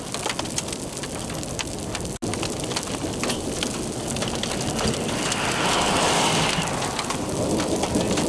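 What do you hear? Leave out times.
Hail and rain falling on an asphalt road and the grass beside it: a steady hiss of rain with many small, sharp ticks of hailstones striking.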